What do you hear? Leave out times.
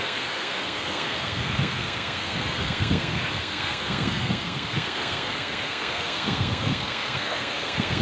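Waterfall, a steady rush of falling water heard close up in its spray, with irregular low gusts of wind buffeting the microphone.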